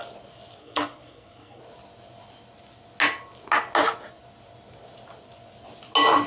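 Dishes and utensils being handled in a kitchen: scattered sharp clinks and clatters, about seven in all, with a quick cluster of three in the middle and the loudest knock near the end ringing briefly.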